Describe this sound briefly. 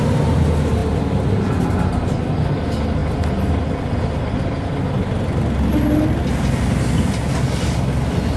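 Scania L94UB bus with ZF gearbox driving, heard from inside the saloon: steady engine and drivetrain running.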